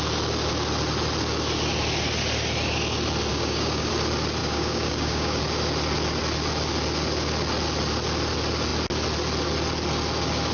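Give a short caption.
Cabin noise of a 1957 Cessna 182 in flight: its Continental O-470 six-cylinder engine and propeller droning steadily at a constant power setting.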